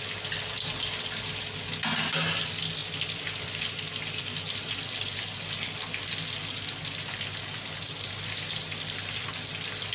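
Butter and lemon sauce sizzling in a frying pan as fried salmon pieces are added and stirred about with a spatula and spoon, the sizzle briefly louder about one and a half seconds in.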